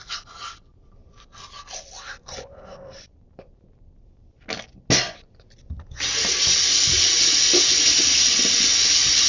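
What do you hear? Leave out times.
Toothbrush scrubbing teeth in quick, uneven strokes.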